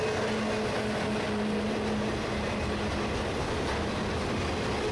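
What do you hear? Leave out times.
CSX intermodal train's container well cars rolling past on a curve: a steady rumble and clatter of wheels on the rails.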